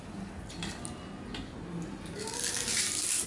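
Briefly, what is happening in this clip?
Raw sugarcane being bitten and chewed.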